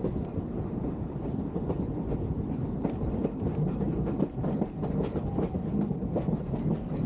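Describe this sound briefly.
Vintage Sóller railway train running along the line: a steady rumble with frequent sharp clicks and knocks from the wheels and carriages.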